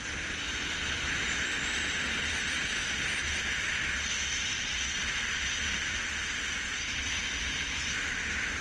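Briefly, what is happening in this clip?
Motorcycle riding along at road speed.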